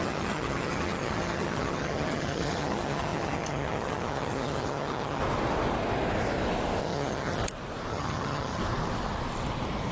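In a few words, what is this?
rushing water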